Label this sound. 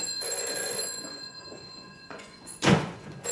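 telephone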